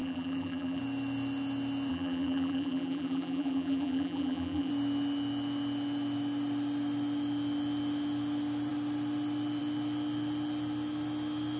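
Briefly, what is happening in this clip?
Beckman J2-21 refrigerated centrifuge spinning up with its JA-20 rotor from about 13,000 toward 20,000 rpm: the drive whine rises slowly and steadily in pitch and grows a little louder, over a steady low hum.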